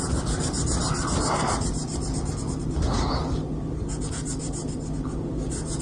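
Colored pencil shading on paper: soft, faint scratching strokes that rise and fall as the lead rubs back and forth.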